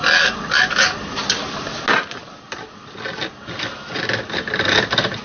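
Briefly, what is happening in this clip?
Small brass and steel gears of a hand-built miniature lathe's carriage apron being turned through their mesh by a tap wrench on the gear shaft, with faint clicking and rubbing.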